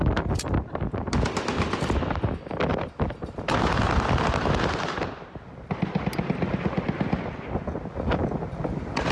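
Automatic gunfire in rapid, irregular bursts, with a short lull about five seconds in.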